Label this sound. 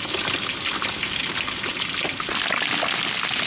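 frying, knife chopping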